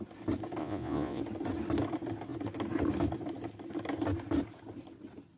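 Esmaltec washing machine's clutch actuator running, lifting the clutch plate that locks the basket for spin. It gives a steady hum with irregular clicking and rattling, and dies away a little before four and a half seconds in.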